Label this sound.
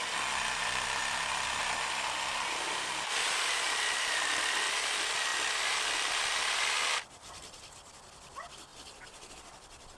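reciprocating saw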